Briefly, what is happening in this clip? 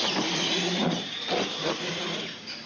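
Radio-controlled monster trucks racing on a concrete floor: a high motor whine with tyre noise, and a few knocks as the trucks bounce and land.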